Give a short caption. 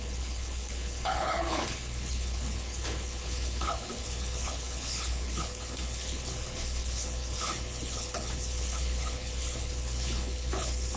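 Sliced red onions sizzling in hot coconut oil in a non-stick pot, stirred with a spatula that scrapes and taps against the pan.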